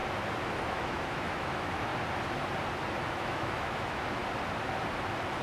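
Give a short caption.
Steady rushing air noise with a faint hum, typical of the blower fans that keep an air-supported sports dome inflated, running unchanged throughout.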